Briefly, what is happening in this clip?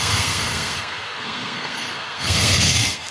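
A man's faint breathing close to the microphone during a pause in his talk: a few soft breaths.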